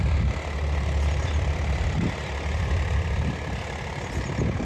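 Swaraj 855 4x4 tractor's three-cylinder diesel engine running steadily while pulling an 11-tine cultivator in four-wheel drive, a little louder for the first half second.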